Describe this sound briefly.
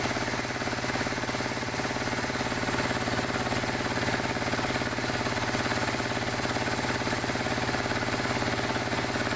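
Sawmill saw machine and its drive running steadily, a continuous mechanical drone with many steady tones, while jabon logs are fed through it for cutting.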